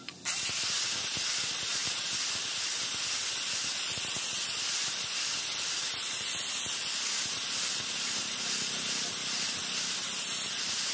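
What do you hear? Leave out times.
Electric angle grinder with an abrasive disc grinding a steel knife blade.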